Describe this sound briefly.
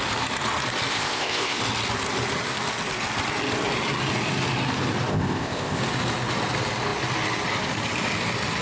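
Märklin model trains running on the layout's metal track: a steady, even mechanical noise.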